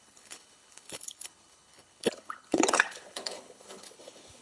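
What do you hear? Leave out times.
Stainless-steel wire basket clinking against an ultrasonic cleaner's steel tank as it is lowered into the water bath, with water dripping.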